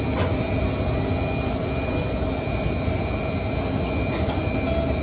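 Steady indoor background rumble with a few constant hum tones, like ventilation or building machinery, and a few faint clicks of a knife and fork on a plate.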